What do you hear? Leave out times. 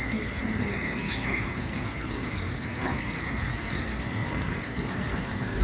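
Cricket chirping in a faint, steady, high-pitched trill of fast even pulses.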